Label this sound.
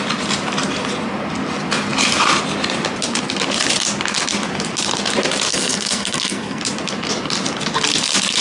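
plastic wrapper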